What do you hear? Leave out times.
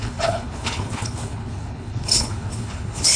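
Scattered metal clicks and knocks of hand work on a garage door cable drum and torsion shaft as the lift cable is freed, over a steady low hum.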